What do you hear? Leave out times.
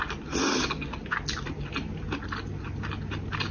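Close-up mouth sounds of chewing a crunchy Korean corn dog with a fried panko crust: a run of many small crisp crunches.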